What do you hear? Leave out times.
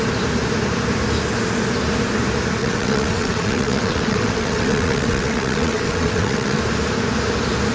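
A honey bee swarm buzzing as many bees fly about while moving in under an old hive cover.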